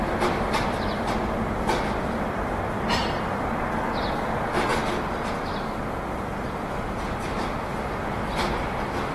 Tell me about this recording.
early morning sounds recorded out of the window of the hotel. mainly garbage man and small restaurants owners cleaning the street, delivery trucks passing pay. very characteristic cawing in the very distance.